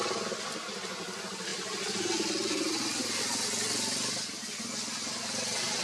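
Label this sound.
vehicle engine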